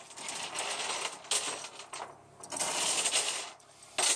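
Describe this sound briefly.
Steel chain being handled and hooked up, its links clinking and rattling in irregular clatters.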